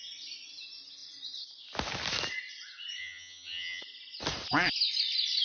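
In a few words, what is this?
birds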